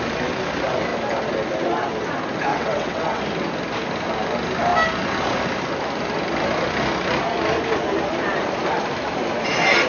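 Busy riverside ambience: a steady mix of indistinct voices and motor noise, with a short toot about halfway through and a louder burst of noise near the end.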